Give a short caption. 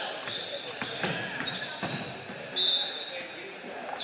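Basketball game sounds in an echoing gym: the ball bouncing on the hardwood court, with voices of players and spectators calling out. A few short high sneaker squeaks come in the later part.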